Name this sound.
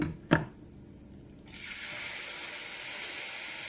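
frying pan sizzle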